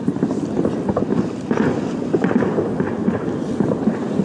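Distant fireworks bursting in quick, irregular succession: a dense run of muffled pops and thuds, the strongest about two seconds in.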